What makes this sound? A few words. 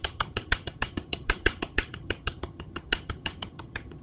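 hand clapping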